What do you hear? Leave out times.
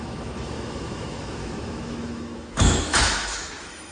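An exterior door is opened onto the yard, letting in a steady low background hum.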